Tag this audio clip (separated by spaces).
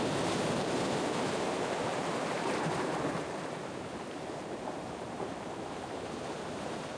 close lapping ocean splash portugal sea